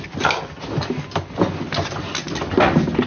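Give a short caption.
Hands working on a washing machine's rubber door seal and surrounding plastic parts: irregular rubs, clicks and knocks.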